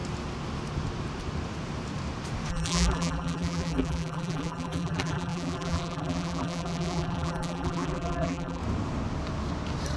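Outdoor street noise: a steady low rumble of wind on a handheld camera's microphone with traffic in the background, and a short hiss about two and a half seconds in.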